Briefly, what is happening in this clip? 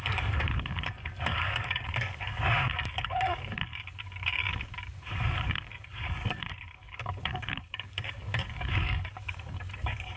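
Wind buffeting the microphone in gusts, over water rushing and splashing along the hull of a small sailing dinghy sailing fast through choppy water.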